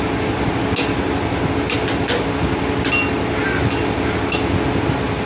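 Stainless-steel box grater clinking as a block of cheese is rubbed over it into a bowl: about ten short, irregular metallic clicks with a brief ring.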